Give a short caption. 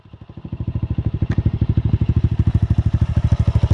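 Small dirt bike engine revving up and down as it is ridden.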